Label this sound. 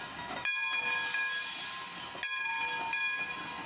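steam locomotive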